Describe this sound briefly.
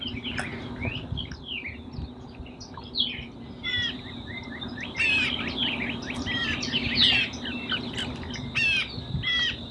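Many wild birds calling at once.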